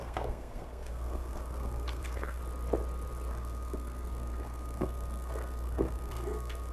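A person drinking beer from a can, with a series of soft gulping swallows about every half second to a second.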